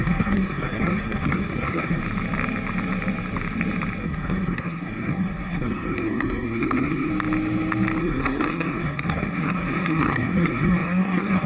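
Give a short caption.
Engine of the vehicle carrying the camera, accelerating through the gears: its pitch climbs in several long rises, each dropping back before the next, over a steady rush of road and wind noise.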